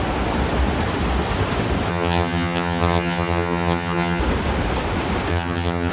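Several swimmers racing freestyle, their splashing merging into a steady wash of water noise that echoes around the pool hall.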